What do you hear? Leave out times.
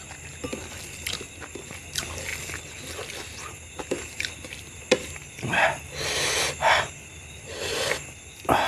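Fingers squishing and mixing rice with mutton curry on a plate, close to the microphone, with wet clicks and crackles throughout.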